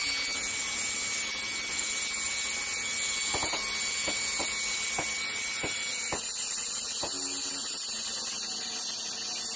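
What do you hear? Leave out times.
Bench grinder's wire brush wheel spinning with a steady high hiss as a rusty steel rod held in a chuck is pressed against it, stripping the rust.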